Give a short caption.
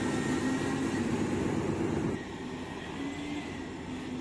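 An engine running steadily with a slightly wavering pitch.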